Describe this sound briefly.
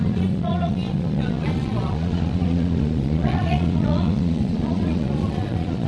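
Boat engine running steadily with a low, even drone, with people's voices over it.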